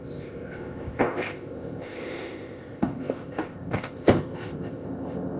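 Laminated MDF panels being handled and fitted together: a light knock about half a second in, a brief sliding rub, then a run of small taps and knocks.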